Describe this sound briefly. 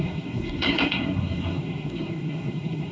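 Utensil stirring a pan of simmering coconut-milk chicken curry.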